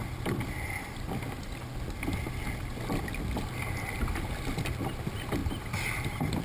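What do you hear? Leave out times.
Water lapping against a plastic sit-on-top kayak, with scattered light knocks from gloved hands and gear on the hull, muffled through a waterproof camera housing.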